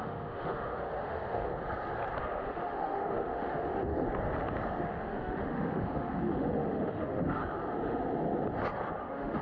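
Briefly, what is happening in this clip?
Whitewater rapids rushing and splashing around a slalom kayak, heard close from a camera on the boat, with wind buffeting the microphone.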